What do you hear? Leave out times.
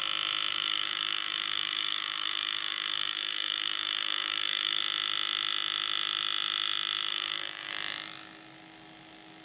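Pneumatic power graver running with a steady high whine as it cuts lines into a coin, in two long runs.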